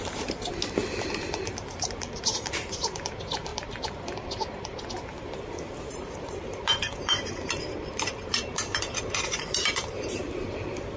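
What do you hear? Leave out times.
Sharp metallic clinks and taps, in two clusters, as a lovebird chick pecks seed from a metal feeding spoon against a stainless steel bowl.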